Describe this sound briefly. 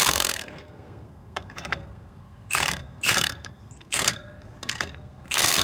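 Milwaukee cordless impact wrench hammering lug nuts tight onto wheel studs in short bursts, about nine in all, with pauses as it moves from nut to nut.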